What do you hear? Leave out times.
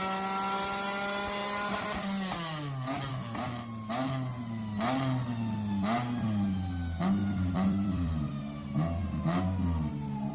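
BMW E36 rally car's engine on a chassis dyno.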